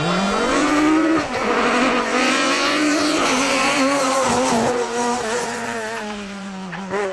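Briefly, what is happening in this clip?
Peugeot 306 Maxi rally cars' high-revving two-litre four-cylinder engines at full throttle over several passes, the revs climbing through the gears and dropping sharply on the downshifts into corners.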